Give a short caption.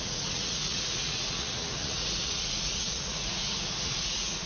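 Compressed-air paint spray gun laying on basecoat with a steady hiss.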